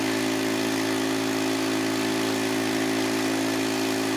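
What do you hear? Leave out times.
Small gasoline engine on a floating gold dredge running steadily at constant speed, driving the dredge's water pump.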